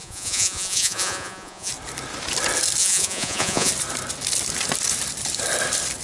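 Shaggy cedar bark being pulled and stripped from the trunk by hand: dry fibrous rustling and tearing, with many small crackles and snaps.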